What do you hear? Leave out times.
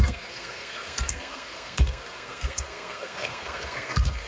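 Computer keyboard keystrokes.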